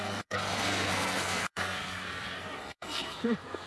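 A van sliding past on a snowy road: a rush of road and vehicle noise, loudest for about a second soon after the start. The sound cuts out briefly three times. Near the end come a few short voiced exclamations.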